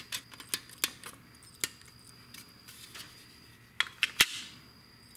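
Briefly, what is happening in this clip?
Light clicks and taps of hard plastic model-kit parts, the fuselage halves, being handled and set against each other and the workbench.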